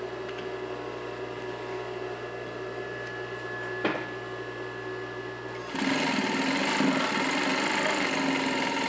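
Juki DDL-5550 single-needle industrial lockstitch sewing machine on a clutch motor. The motor hums steadily while the machine stands still, with a single click about four seconds in. About six seconds in, the machine starts sewing through layered denim at full speed, loud and fast, and keeps going to the end.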